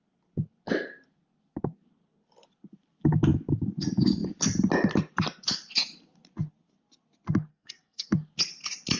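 Plastic squeeze bottle of thick blue glitter glue being squeezed into a glass, giving irregular squelches and pops as glue and air are forced out of the nozzle. A few single pops at first, a dense run of them through the middle, then scattered pops again. The glue is slow to come out.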